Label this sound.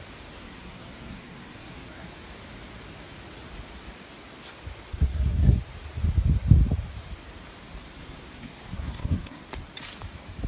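microphone buffeting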